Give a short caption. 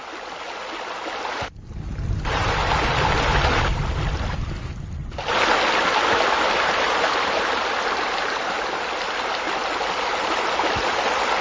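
Steady rush of running water, like fountain jets and a spillway splashing into a pool.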